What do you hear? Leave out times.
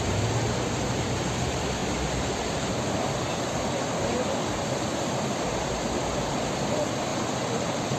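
Snowmelt mountain stream rushing and splashing over rocks below a waterfall, a loud steady rush of water.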